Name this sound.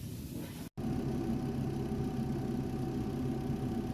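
refrigerant hiss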